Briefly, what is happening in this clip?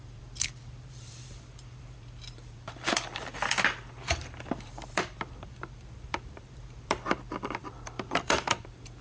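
Scissors snipping through a clear plastic packaging bag, with the plastic crinkling and rustling as it is handled.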